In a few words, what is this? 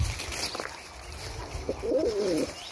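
pigeon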